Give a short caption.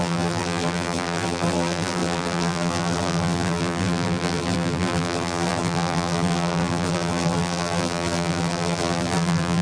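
Heavy rain beating on the windshield and fuselage of a Cessna 402, heard from inside the cockpit as a loud, steady hiss, with a low steady hum underneath.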